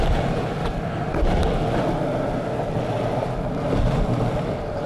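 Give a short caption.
Longboard wheels rolling over asphalt with a steady rumble.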